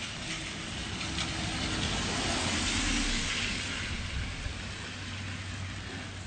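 A car passing on a wet street, its tyres hissing on the wet road, swelling to its loudest about halfway through and then fading, over steady rain.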